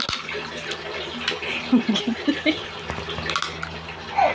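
Close-up eating sounds of a person sucking and biting meat from a piece of cooked crab held to the mouth: wet slurps and smacks, with sharp clicks of lips and shell, a cluster at the start and another about three and a half seconds in.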